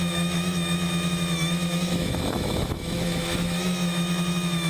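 V-tail tricopter's electric motors and propellers running in flight, a steady hum with a high whine above it, heard loud and close from a camera on the craft. The tone turns rougher for under a second midway, then settles back.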